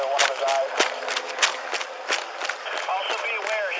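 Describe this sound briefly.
Footsteps and rustling, crackling brush as a K9 handler and his tracking dog push through dense undergrowth.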